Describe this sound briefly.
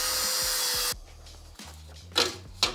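Angle grinder with a cut-off disc cutting through the thin sheet-steel front fender of a Honda CB400.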